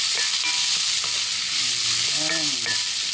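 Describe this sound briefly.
Sliced onion, garlic and tomato sizzling in hot oil in a pot while a wooden spatula stirs them, scraping and tapping against the pot.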